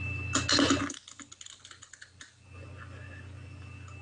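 A deck of playing cards being riffle-shuffled: a quick flurry of clicks about half a second in, then faint scattered card clicks. A steady low electrical hum runs underneath, dropping out for a moment after the flurry.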